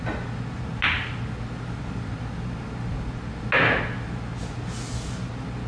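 Pool shot: a faint tap of the cue tip on the cue ball, then a sharp click of the cue ball striking an object ball about half a second in. A louder clack with a short ring follows nearly three and a half seconds in.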